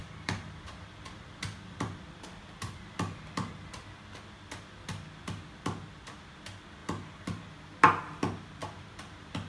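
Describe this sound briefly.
Wooden pestle pounding cassava leaves in a wooden mortar.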